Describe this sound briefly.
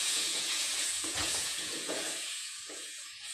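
Hot masala and soybean chunks sizzling in a metal pan as water is added, the sizzle fading away, while a spoon stirs and clicks against the pan a few times.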